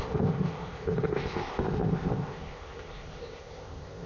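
Suzuki Jimny's engine running as it drives slowly along a rough dirt track, a steady low drone that swells and eases, with occasional knocks and rattles from the body over the bumps.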